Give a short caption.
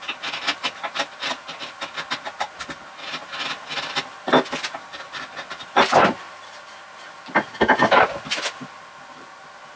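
Hand-tool work on wooden bench parts: several short bursts of wood knocking and scraping on wood, with quieter rubbing between them over a faint steady hum.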